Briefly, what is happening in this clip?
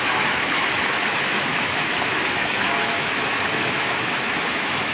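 Steady rush of water pouring from fountain jets and splashing into a swimming pool.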